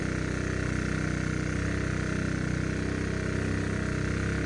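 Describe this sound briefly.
Modified Honda GX200 single-cylinder engine with a Tillotson TCT carburettor, driving a longtail mud motor, running steadily at full throttle.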